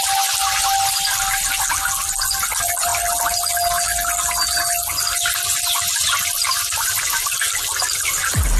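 Water rushing and splashing, with a steady whine behind it that steps down slightly in pitch twice. A low thump comes about eight and a half seconds in.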